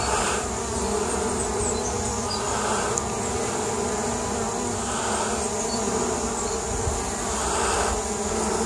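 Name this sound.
honeybee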